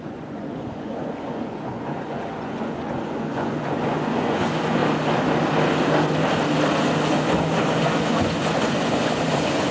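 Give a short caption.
Motorboat engine droning steadily under the hiss of water rushing past the hull.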